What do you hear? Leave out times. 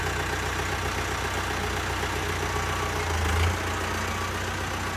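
Diesel engine of a red front-loader farm tractor running at idle, a steady low drone that swells and eases a little as the tractor moves off, with a few light knocks.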